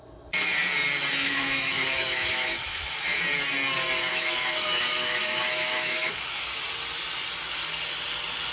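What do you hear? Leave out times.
Angle grinder grinding down the steel bell-shaped base of a tractor's loader joystick shaft, in several passes. Louder stretches alternate with quieter ones, and the motor's pitch dips and recovers as the disc bites in and eases off.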